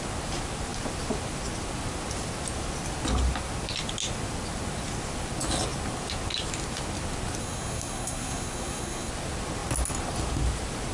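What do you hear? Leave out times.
Plastic LEGO pieces handled and snapped together: scattered sharp clicks with a few short rattling clatters, at irregular intervals.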